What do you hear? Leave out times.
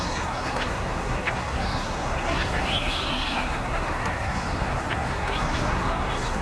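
Birds calling while feeding, over a steady background rush.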